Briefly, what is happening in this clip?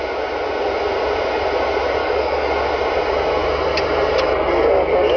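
CB radio receiving on AM, its speaker giving out steady skip static with faint, unintelligible distant voices mixed in, swelling and sinking a little at times.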